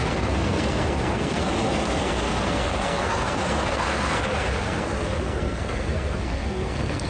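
Small sea waves washing against a rocky shore, a steady wash of water, with a few faint clicks near the end.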